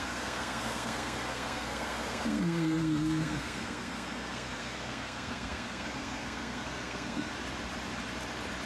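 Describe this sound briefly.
Steady low hum of room tone with a few faint ticks.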